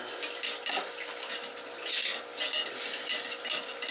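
Ramrod with a cleaning patch being worked in the bore of a .50 calibre muzzleloader barrel: irregular scraping and clicking of the rod against the barrel, with several sharper clicks in the second half.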